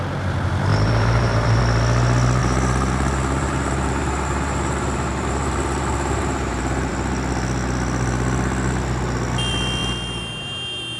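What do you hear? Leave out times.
Diesel engines of several farm tractors, a Massey Ferguson 5455 among them, running together.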